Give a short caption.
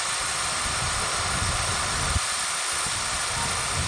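Smittybilt 2781 5.6 CFM portable 12-volt air compressor running, pumping air through its hose into a truck tire with a pulsing low rumble and a steady hiss.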